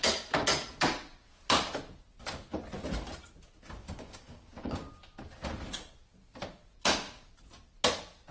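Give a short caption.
Someone rummaging in a refrigerator: an irregular string of knocks, clatters and thunks as items and shelves are handled, with a few heavier thumps and some brighter clinks.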